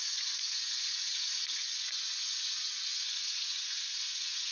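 Thin strips of raw meat sizzling steadily in a hot frying pan, with two faint ticks a little under halfway through.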